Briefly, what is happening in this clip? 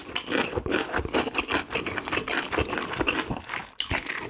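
Close-miked chewing and crunching of food in the mouth.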